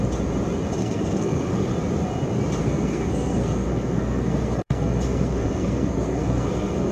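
Steady engine and tyre rumble inside a truck cab driving at road speed. The sound cuts out for an instant about five seconds in, then carries on unchanged.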